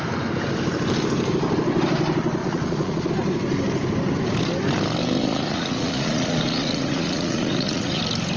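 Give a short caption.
Modified racing lawn tractor engines running hard at speed around a dirt track, loud and continuous.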